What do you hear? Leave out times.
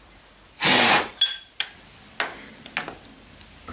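Steel tooling being handled at a milling machine spindle.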